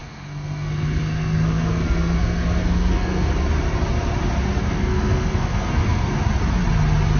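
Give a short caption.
The Mercedes-Benz SLK 320's 3.2-litre V6 running, with a low, steady engine sound.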